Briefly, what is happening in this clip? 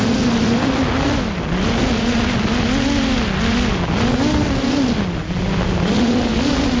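FreeBird One drone's electric motors and enclosed propellers, heard from its onboard camera: a steady hum whose pitch keeps wavering up and down as the motors correct against gusts of 45–50 mph wind. Wind rushes hard over the microphone throughout.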